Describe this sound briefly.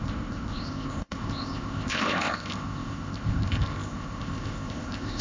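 A hooked fish splashing at the surface of a pond as it is pulled in on a rod.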